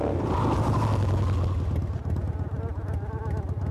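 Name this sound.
motorcycle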